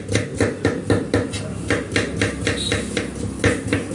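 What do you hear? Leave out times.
Knife chopping red onions on a wooden cutting board.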